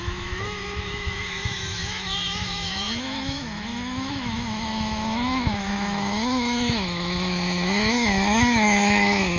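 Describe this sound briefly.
Radio-controlled car's motor running as it is driven across grass, its pitch rising and falling again and again with the throttle.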